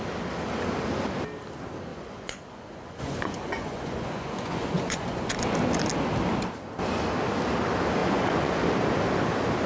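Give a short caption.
A few sharp knocks of the ladle and eggshell against an iron kadai as an egg is broken into mushroom soup.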